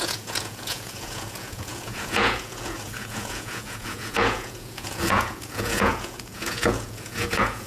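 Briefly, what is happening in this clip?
Cooking sounds: a utensil stirring in a pan, with irregular knocks and clicks against the cookware over a steady sizzle.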